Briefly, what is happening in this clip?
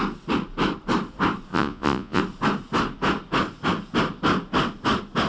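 GWR 'Castle' class 4-6-0 steam locomotive working slowly under a heavy load, its exhaust beating in a steady, even rhythm. The beats grow louder as it draws near.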